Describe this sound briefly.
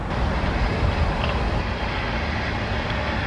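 Electric freight train approaching slowly: a steady rumble that grows gradually louder.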